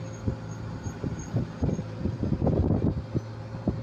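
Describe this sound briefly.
A motor vehicle running on a rough road, heard from inside the vehicle. There is a steady low rumble, with irregular knocks and rattles from bumps.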